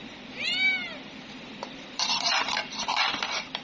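A cat meows once, about a second in, in a single rising-and-falling call. Then a metal serving spoon scrapes and clatters against a metal tray of rice in two short bursts, the second the loudest.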